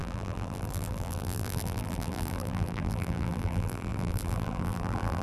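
Crunching of a crisp marquesita, the rolled wafer crepe, being bitten and chewed: a run of sharp crackles about a second in and more scattered ones later, over a steady low rumble.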